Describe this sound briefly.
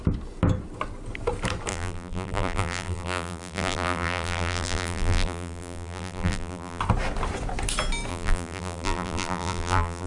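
Cables and connectors being handled and pushed into a small metal PC case: irregular clicks, taps and rustling.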